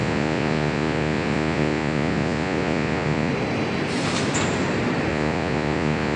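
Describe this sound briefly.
Belt conveyor assembly line running: a steady, even rolling mechanical noise.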